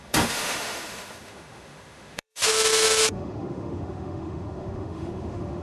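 A sharp crash about half a second in that fades away over a couple of seconds. After a brief dropout comes a short burst of loud hiss with a steady tone, then the low steady road rumble of a car driving, heard from inside the cab.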